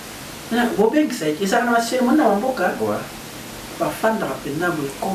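Speech only: a man talking in French, over a steady background hiss.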